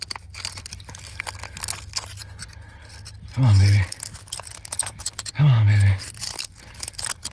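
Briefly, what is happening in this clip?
Thin metal pick scraping and picking at hard clay and rock around a loose Herkimer diamond crystal, working it free.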